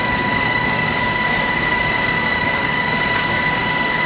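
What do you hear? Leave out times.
GAU-21 .50-caliber door-mounted machine gun firing in long sustained bursts from a helicopter.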